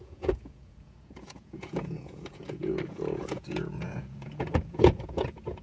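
Scattered knocks and clicks of things being handled and moved about inside a vehicle cab, with a faint low mumbling voice underneath from about two seconds in.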